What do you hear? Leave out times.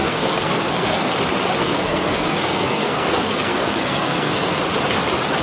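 Steady, continuous rain: an even hiss of falling rain with no breaks.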